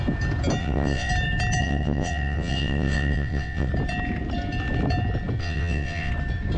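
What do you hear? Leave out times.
Wind buffeting the microphone at speed.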